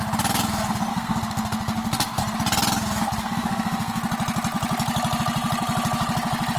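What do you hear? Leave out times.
Coleman CT100U mini bike's small single-cylinder engine running through an aftermarket header pipe and open pod air filter, revved up now and then on the throttle and settling back.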